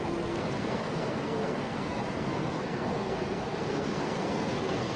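Model passenger train running along the layout track, a steady rolling noise.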